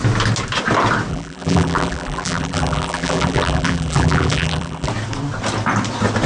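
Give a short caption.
Footsteps crunching and scuffing over the rocky, wet floor of an old mine tunnel.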